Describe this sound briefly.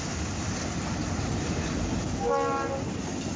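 Florida East Coast Railway intermodal freight train passing close by: a steady, loud rumble and clatter of the flatcars' wheels on the rails.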